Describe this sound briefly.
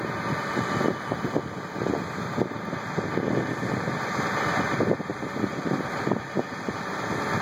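Tractor engines running steadily under load while two grain carts auger harvested wheat into a grain truck.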